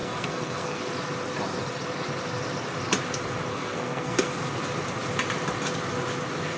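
Urad dal papad frying in hot oil in a steel kadhai: a steady sizzle, with a few light clicks of a perforated metal slotted spoon against the pan and a faint steady hum underneath.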